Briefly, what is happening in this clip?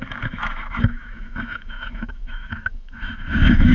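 Bow drill in use: a wooden spindle spun back and forth by a bow in a wooden fire board, each stroke making a loud friction sound.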